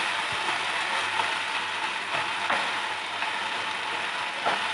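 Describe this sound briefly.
Minced soya chunks frying in a non-stick kadai with a steady sizzle.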